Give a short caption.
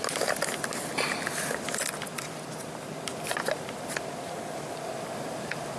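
Small plastic clicks and crackles from the cap and seal of a plastic motor-oil canister being worked open by hand.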